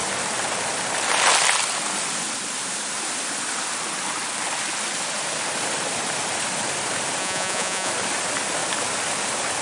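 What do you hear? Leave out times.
Water from a tiered stone fountain falling steadily from the rim of its upper basin and splashing into the pool below.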